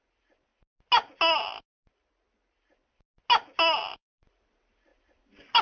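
Tokay gecko calling "to-kay": three two-part calls a little over two seconds apart, each a short sharp note followed by a longer note that falls in pitch.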